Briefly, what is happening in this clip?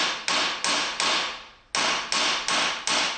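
Hammer blows on metal at a motorcycle's steering head, as part of the work on the steering head bearing races.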